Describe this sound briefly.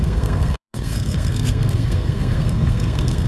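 Low rumbling wind noise on the microphone, with scattered clicks and rustles of hands working lemongrass stalks into a raw chicken.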